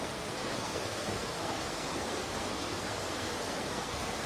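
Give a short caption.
Steady rush of a river pouring over a low rock ledge into whitewater.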